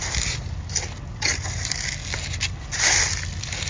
Soundscapes > Nature
Slow walk in leaves with wind
I recorded this on my iPhone 17 Pro Max or me walking slowly through the leaves in my yard.
crunch, footsteps, leaves, wind